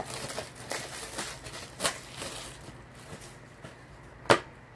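Plastic Blu-ray cases being handled: light rustling and small clicks for the first few seconds, then one sharp, louder clack of a case about four and a half seconds in.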